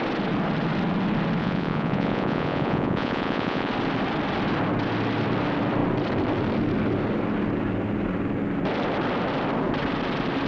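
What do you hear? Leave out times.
Piston fighter plane's engine running steadily at high power, as laid onto an old 1940s film soundtrack. The sound changes abruptly a few times where the film is cut.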